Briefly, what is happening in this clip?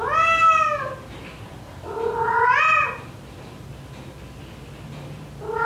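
Male Bengal cat in heat giving mating calls for a female.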